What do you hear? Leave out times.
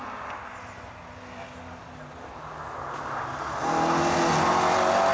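Ford Escort Mk1 rally car's engine at high revs, growing louder as the car approaches.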